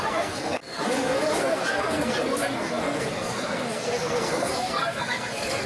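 Several people talking at once, a steady murmur of overlapping voices with no one clear speaker. The sound cuts out sharply for an instant a little under a second in.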